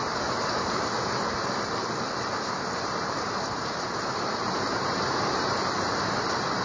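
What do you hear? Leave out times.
Heavy downpour in strong wind: a steady, even hiss of rain that swells and eases a few times.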